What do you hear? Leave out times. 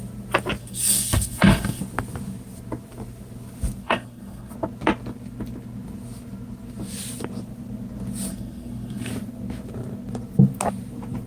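Scattered sharp knocks and taps on a wooden tabletop as wax crayons are handled and stood upright, with some rustling handling noise, over a faint steady hum.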